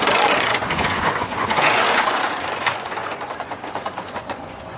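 Manual A&E 8500 RV patio awning being unrolled: a rushing rustle of the vinyl fabric and moving roller, then a run of quick metal clicks and rattles from the roller and aluminium support arms in the second half.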